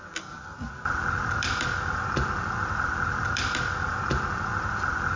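Rocker switch on a Leister Hotwind System hot-air blower clicking several times as it is pressed to step through the setup menu, some clicks in close pairs. Under the clicks a steady rushing blower noise with a faint tone gets louder about a second in.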